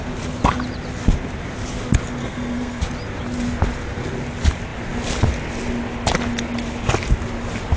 Soundscapes > Nature
passi montagna (mountain climbing steps)
cellphone recording of trekking steps on mountain path